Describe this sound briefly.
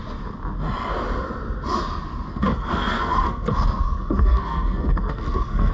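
Two grapplers scuffling in a car's back seat: bodies and clothing shifting against the seat upholstery, with scattered dull thumps against the car interior and hard breathing, over a steady background hum.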